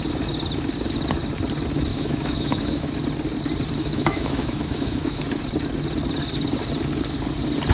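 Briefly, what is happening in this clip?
Crickets chirping in a steady, pulsing high trill over a low steady hum. Scattered light clicks of a wooden spatula and chopsticks against a cooking pot and plate.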